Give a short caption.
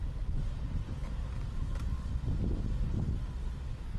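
Caterpillar 325C excavator travelling on its steel tracks.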